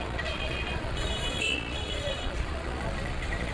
Bijapur, Central Market, Above the market
India, Karnataka, Bijapur, Market, Horn, crowd, road traffic, binaural